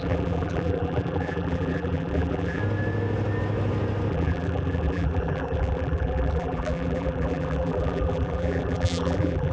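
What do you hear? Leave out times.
DSB MK diesel shunting locomotive heard from its cab, its engine running steadily under power as it moves slowly along the siding.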